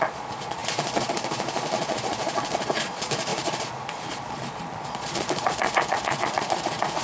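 Thin wooden rolling pin rolling out dumpling wrappers on a wooden board, making soft repeated clacks. About five and a half seconds in comes a quick run of about eight sharper knocks of the pin on the board.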